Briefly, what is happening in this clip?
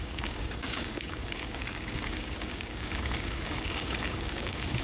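Bicycle rolling over a gravel trail: a steady low rumble of tyres and wind.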